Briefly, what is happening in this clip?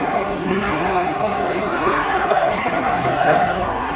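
Several voices talking and calling out over one another, with the echo of a large hall.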